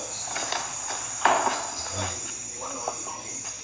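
Television soundtrack picked up through the room, with a faint steady high whine, a few soft clicks, and a short low hummed 'mm', a mock cow moo, about two seconds in.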